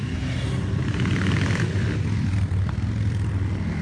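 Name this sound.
motorcycle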